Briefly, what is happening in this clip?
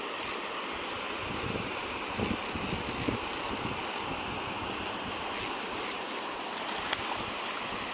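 Steady rush of shallow flowing river water close to the microphone.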